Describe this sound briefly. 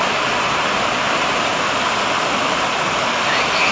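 Fast mountain stream rushing over rocks: a steady, unbroken rush of water.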